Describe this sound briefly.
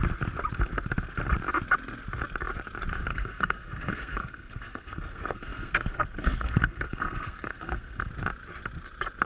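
Dirt bike engine running on a rough woodland singletrack, its loudness rising and falling with the throttle, with frequent knocks and rattles as the bike bounces over the uneven ground.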